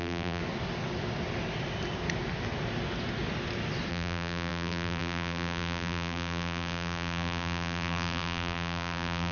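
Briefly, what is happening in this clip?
Steady rumble of road traffic in the background, with a few faint clicks of a calico cat chewing food from a metal bowl.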